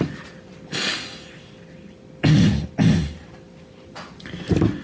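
A man breathes out audibly, then clears his throat with two short, low voiced sounds about half a second apart.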